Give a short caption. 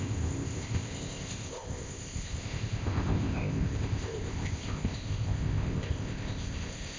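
Covered hopper cars of a freight grain train rolling past: a steady low rumble of steel wheels on rail.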